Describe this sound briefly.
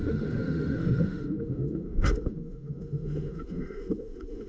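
Muffled underwater sound as picked up by a submerged camera.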